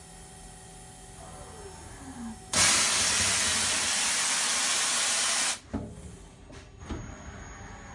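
Super Kia Turn SKT-21V CNC lathe working through its cycle: the spindle whine falls as it slows, then a loud, even hiss of compressed air blows for about three seconds and stops abruptly. A few sharp clicks and knocks follow, and a rising whine starts near the end as the spindle speeds up again.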